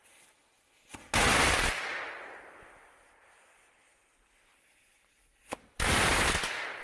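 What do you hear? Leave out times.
A lit firework fuse hissing.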